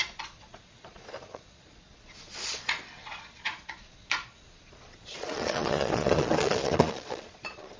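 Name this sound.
ratchet wrench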